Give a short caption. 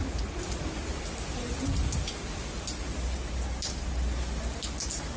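Light rain falling, a steady hiss with scattered sharp ticks of single drops striking close by.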